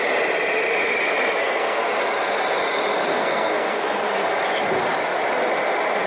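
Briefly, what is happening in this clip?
Radio-controlled 1/14-scale Volvo FH16 750 tractor unit driving slowly with a low-loader trailer, its engine sound running steady and rattly.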